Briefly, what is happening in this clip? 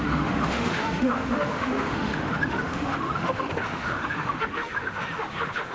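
A crowded flock of broiler chickens clucking continuously, many short calls overlapping into a dense chatter.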